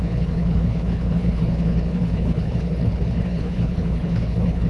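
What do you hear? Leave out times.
Magic Chef compact top-load washer running its drain cycle: a steady motor hum as the pump empties the wash water out of the tub.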